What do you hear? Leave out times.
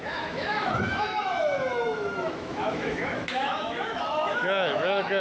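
Several people cheering and yelling, their voices swooping up and down, as they urge on a rider on a mechanical bull.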